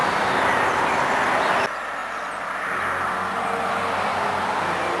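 Outdoor ambience with a steady rushing noise that cuts off suddenly about two seconds in. After that comes a quieter hush with faint held low tones.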